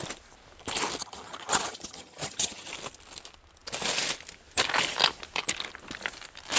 Woignarue, France - Walking on the pebbles
Walking on the pebbles on a shingle beach, near the small city called Ault.